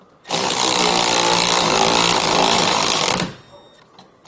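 Cordless electric ratchet running for about three seconds, driving a crossmember bolt with a 14 mm socket to tighten it, then stopping with a sharp click. A few faint metal clicks follow.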